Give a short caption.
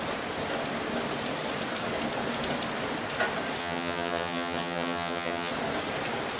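Steady rain: an even hiss with small drop ticks scattered through it.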